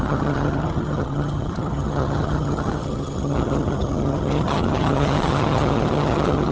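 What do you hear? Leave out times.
Steady wind noise buffeting the microphone of a camera riding on a BMX bike at speed along a packed-dirt track, with a low rumble from the ride.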